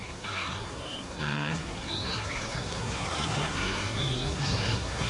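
A herd of blue wildebeest calling, with short grunting calls repeated about once a second. Small birds chirp faintly in the background.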